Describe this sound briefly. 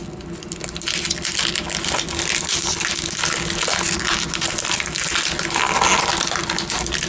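Wrapper of a vintage hockey card pack being crinkled, crumpled and torn open by hand.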